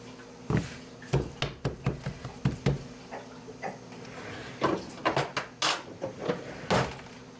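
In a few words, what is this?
kitchen utensils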